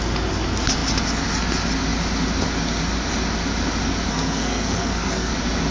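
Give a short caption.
Steady low background hiss of room noise.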